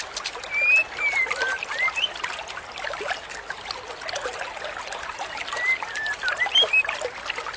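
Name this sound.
shama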